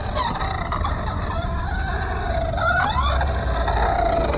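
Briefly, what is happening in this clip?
High-pitched whine of small electric motors, gliding up and down in pitch several times, over a low rumble of wind on the microphone.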